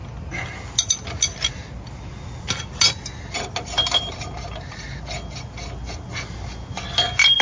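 Steel ball joint press C-frame and its adapter cups being unscrewed and lifted off a truck's lower control arm: scattered metal clinks and knocks, with one ringing clink near the end.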